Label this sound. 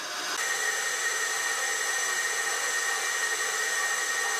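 lathe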